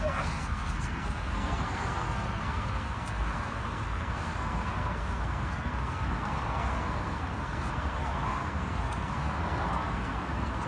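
Steady wind rumble on the microphone outdoors, with faint voice sounds recurring every second or two during a set of push-ups.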